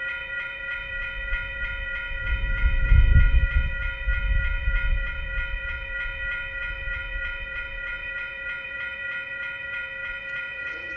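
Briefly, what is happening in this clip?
Railway crossing warning bell ringing steadily and fast as the crossing signals flash.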